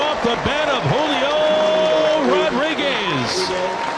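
Spectators yelling and cheering for a home run: many short voice calls overlapping, one drawn out for about a second near the middle.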